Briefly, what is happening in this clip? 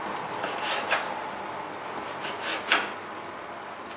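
Kitchen knife cutting through slices of bread into crouton cubes on a plastic cutting board: soft scraping cuts and light knocks of the blade meeting the board, spaced irregularly.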